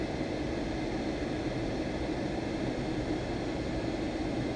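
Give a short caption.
Steady cabin drone inside a Boeing 757-200 in descent: engine and airflow noise with a strong low hum and faint steady whines above it, unchanging in level.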